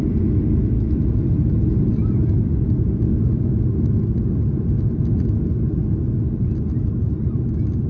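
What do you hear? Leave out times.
Inside the cabin of a Boeing 737: the jet engines at takeoff power and the rumble of the wheels on the runway as the plane rolls for takeoff.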